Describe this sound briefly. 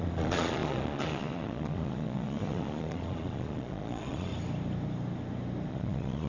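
Lamborghini Huracán's V10 engine running steadily at low revs as the car creeps along.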